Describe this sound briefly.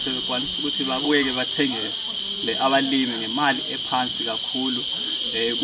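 Insects chirring in a steady, unbroken high-pitched drone, with a man talking over it.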